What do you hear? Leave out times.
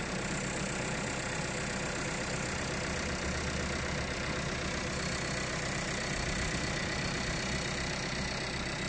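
Volkswagen Group CZCA 1.4 TSI turbocharged four-cylinder petrol engine idling steadily, heard up close under the open bonnet: a brand-new engine running as it should.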